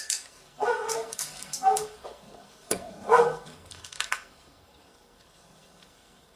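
A dog barking, three or four short barks in the first half, with a few sharp clicks among them.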